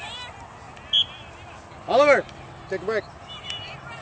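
Short shouted calls from voices across an open soccer field: one loud call about two seconds in, then two quick shorter ones, with a sharp click about a second in.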